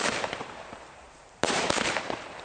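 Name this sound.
firework battery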